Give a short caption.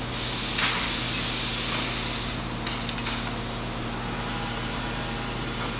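Steady shop background hum with a constant high whine.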